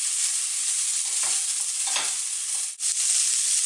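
Sliced cabbage, carrots, bell pepper and green beans sizzling steadily in hot oil in a nonstick frying pan, with a wooden spatula stirring and scraping through them in a few strokes around the middle.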